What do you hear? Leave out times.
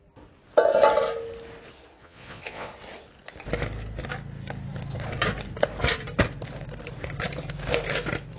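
Steel utensils clanking and scraping while spinach dough is kneaded in a steel plate.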